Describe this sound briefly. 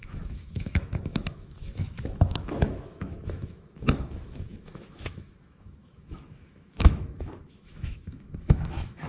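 A six-week-old Labrador Retriever puppy nosing and mouthing a GoPro camera right at the microphone. It makes irregular knocks, clicks and scrapes on the housing, several of them sharp and loud.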